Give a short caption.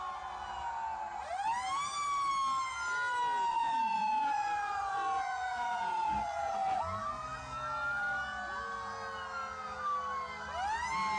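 Several fire truck sirens wailing at once, their pitches sweeping up quickly and falling slowly and overlapping each other.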